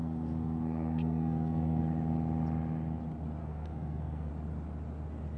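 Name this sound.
engine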